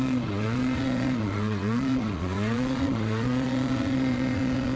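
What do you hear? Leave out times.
Snowmobile engine running under load through deep powder, held at a steady pitch for long stretches and revving up and down several times as the throttle is blipped.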